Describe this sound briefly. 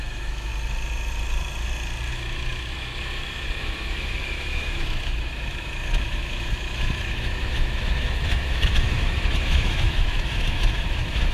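Yamaha SR400's air-cooled single-cylinder four-stroke engine running steadily under way, mixed with wind and road noise.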